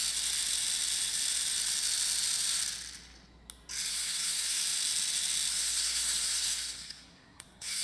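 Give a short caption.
3Doodler 3D printing pen's motor and gear drive whirring as it pushes plastic filament through the heated nozzle.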